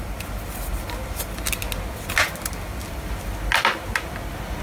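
Pliers clamping a stiff plastic-coated wire clothes hanger while trying to cut it: one sharp click about two and a half seconds in, then a quick pair of clicks a little over a second later and a fainter one just after, over a low steady rumble.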